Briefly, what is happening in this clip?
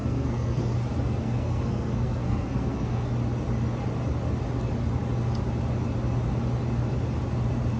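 Steady low mechanical hum that runs on without change, with a few faint soft clicks above it.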